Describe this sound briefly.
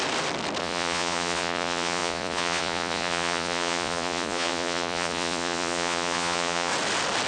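Wind rushing over the microphone of a skier's camera during a downhill run, mixed with skis hissing and scraping over packed snow.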